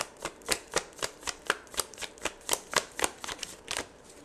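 Tarot deck being shuffled by hand: a steady run of short card slaps, about four a second, stopping near the end.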